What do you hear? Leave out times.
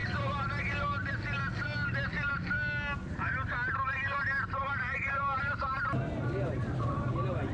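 Busy street-market ambience: overlapping voices talking and calling over a constant low rumble of motorcycle and car traffic.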